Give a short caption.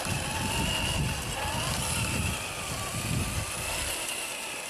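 Electric motor and gearbox of a Traxxas TRX-4 RC crawler on a 3S LiPo whining, the pitch rising and falling with the throttle as it drives. Low rumbling gusts of wind on the microphone come and go underneath.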